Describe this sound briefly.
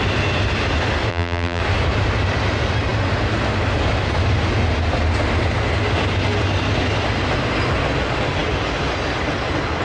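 Double-stack intermodal freight cars rolling past, their steel wheels rumbling steadily on the rails.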